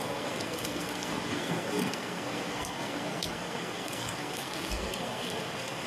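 Knife slicing through a mackerel on a plastic cutting board, filleting along the backbone: soft, wet cutting sounds with small clicks and one sharper tap about three seconds in, over a steady background hiss.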